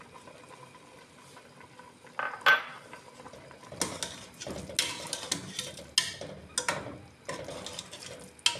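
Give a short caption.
Metal ladle clinking and scraping against a pressure-cooker pot while stirring chickpeas in liquid.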